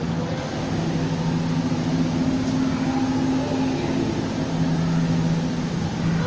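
A steady machine hum with two low droning tones over a constant rushing noise.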